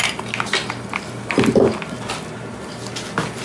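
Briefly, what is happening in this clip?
Soft, scattered clicks and squishing of gloved hands mixing ground pork, shredded carrots and raisins in a plastic bowl.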